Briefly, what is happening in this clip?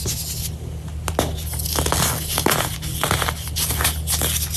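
Hardened baking soda being crushed and crumbled by hand, including a star-shaped piece.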